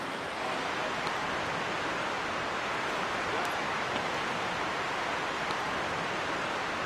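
Steady rush of river rapids, fast water running without a break.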